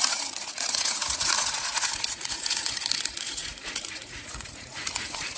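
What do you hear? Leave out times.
Crushed-stone ballast poured into a G scale model hopper car, the gravel clattering and rattling as it fills the car.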